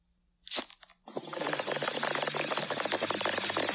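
A short scratchy click about a second in, then a dense, fine crackling that slowly grows louder, with a faint low hum beneath it.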